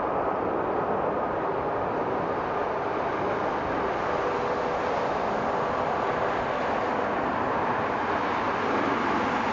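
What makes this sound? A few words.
jet engine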